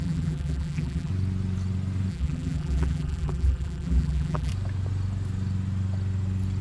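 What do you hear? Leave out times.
A steady low mechanical hum, even in pitch, with a few faint scattered clicks over it.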